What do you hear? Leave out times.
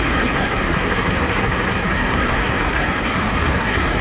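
Helicopter turbine and rotor noise picked up by a camera on the airframe: a steady high whine over a heavy low rumble and wind on the microphone.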